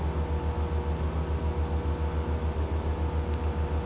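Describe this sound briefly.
Single-engine piston airplane's engine and propeller drone, heard inside the cabin, running steadily with an even low pulsing and no change in power.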